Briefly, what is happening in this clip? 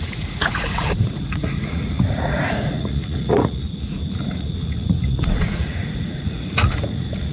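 Spinning reel being cranked on a lure retrieve from a kayak, with a few sharp knocks.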